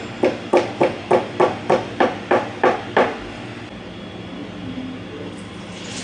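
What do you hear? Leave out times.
Hot deep-frying oil sizzling in a steady hiss that swells and eases, over a steady low hum.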